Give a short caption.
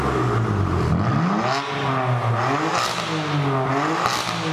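BMW F82 M4's twin-turbo inline-six (S55) revved while standing, through a Fi Exhaust valvetronic cat-back with catless downpipe. A few long revs rise and fall.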